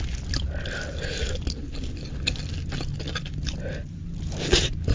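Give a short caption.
Close-miked eating: steady, irregular chewing and crunching of food from a meal of fried fish, jengkol balado and stir-fried water spinach with sambal.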